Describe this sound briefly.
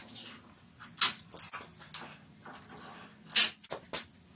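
Steel hold-down clamp hardware being handled and set on a milling machine's cast-iron T-slot table: scattered clinks and scrapes of metal on metal.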